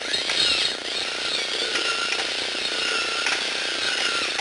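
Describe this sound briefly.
Lego Technic eight-legged walking robot turning in place: its electric motor and plastic gear train run with a steady, wavering whine, while the gear-driven linkage legs click as they step.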